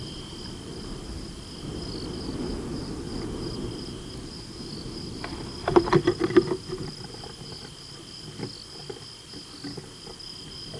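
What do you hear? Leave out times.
Crickets trilling steadily at two pitches, with several bursts of scratching and rustling from a dormouse scrabbling about a mesh feeder on a tree trunk.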